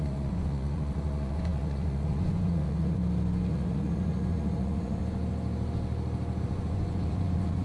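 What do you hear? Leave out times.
JR Hokkaido KiHa 40 diesel railcar's engine running with a steady drone that slowly grows louder.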